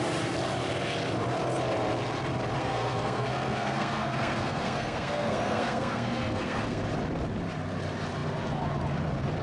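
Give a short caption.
A pack of IMCA stock cars' V8 engines running hard on a dirt oval, a dense, loud, continuous drone of several engines at once, their pitch rising and falling as drivers get on and off the throttle through the turns.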